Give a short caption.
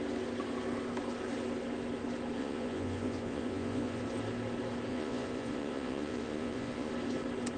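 Steady machine hum from an appliance in the room.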